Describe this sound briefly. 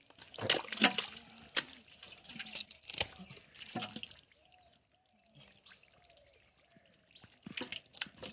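Hands splashing and squelching through shallow muddy water and mud, a run of irregular wet slaps and sloshes that comes in two busy stretches with a quieter spell between them.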